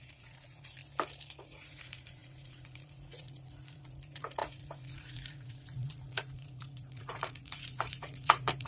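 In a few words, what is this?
frying food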